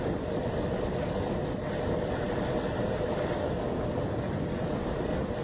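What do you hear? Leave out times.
Skateboard wheels rolling fast on asphalt: a steady, unbroken rumble, mixed with wind noise on the microphone at speed.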